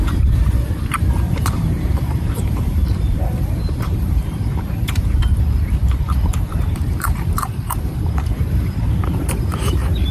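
A person chewing food close to the microphone, with scattered wet mouth clicks and a few louder sharp clicks about seven seconds in, over a steady low rumble.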